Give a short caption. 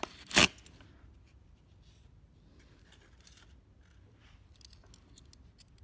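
A roll of clad Kennedy half dollars being opened.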